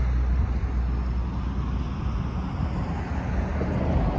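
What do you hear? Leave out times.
Cars and light traffic driving across a railroad crossing, tyre and engine noise.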